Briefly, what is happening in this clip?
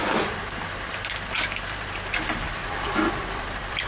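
Young common snapping turtles moving about in a shallow plastic tank of water.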